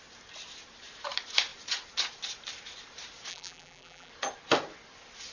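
Handling of a plastic bottle with gloved hands: a quick run of small clicks and crinkles, then two sharper knocks close together a little past halfway.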